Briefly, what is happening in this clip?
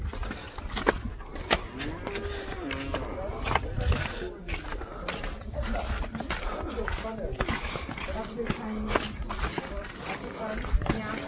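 Cattle lowing several times in long rising-and-falling calls, over a steady run of sharp clicks and scuffs of footsteps on a dirt path.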